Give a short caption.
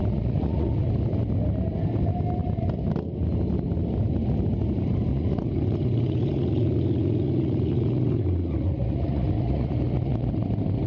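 Motorcycle engine running loud at low speed in slow traffic. It rises and falls in pitch several times as it pulls away and eases off, with other motorcycles running close around it.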